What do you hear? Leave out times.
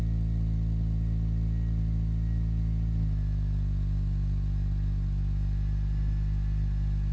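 Honda K20Z3 four-cylinder engine idling, heard at the tailpipe of a Yonaka 2.5-inch catback exhaust: a steady, even idle note.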